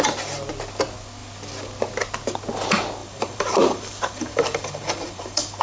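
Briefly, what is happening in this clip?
Cardboard camera box being opened and handled by hand: scattered light taps, clicks and scrapes of the lid and inner packaging.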